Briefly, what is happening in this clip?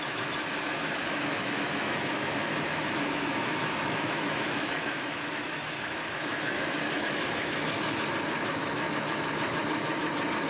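Ford 5.4 L two-valve Triton V8 idling with a rapid, steady tick in time with the engine. The owner suspects the lash adjusters, and also names a loose timing chain, rocker arms or an exhaust manifold leak at a broken stud as possible causes.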